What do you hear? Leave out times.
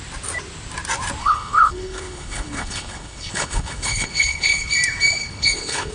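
Birds calling in short pitched calls.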